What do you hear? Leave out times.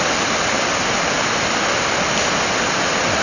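Strong stream of water gushing out of the tunnel beneath an old stone water mill and splashing down over rocks: a steady, even rushing of falling water.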